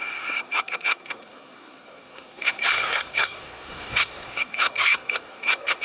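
Irregular sharp metallic clicks and knocks with some scraping, as a steel mounting bracket is handled and fitted against a palm trunk.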